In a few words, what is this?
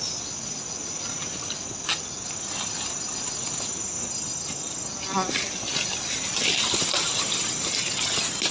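insects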